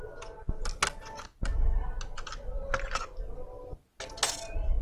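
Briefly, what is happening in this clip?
Irregular clicks and light metallic clinks of an opened laptop being taken apart by hand: a small screwdriver, screws and the case and motherboard parts knocking and being handled.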